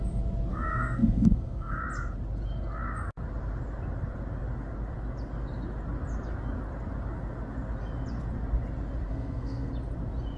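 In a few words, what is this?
crow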